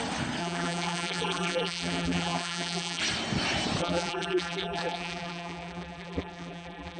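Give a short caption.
Cessna Citation CJ3 business jet landing and rolling out, its twin Williams FJ44 turbofans giving a high whine that slides slowly down in pitch.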